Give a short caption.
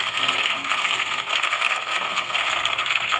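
Rain falling on a car's roof and windows, heard from inside the cabin as a steady hiss of many small taps.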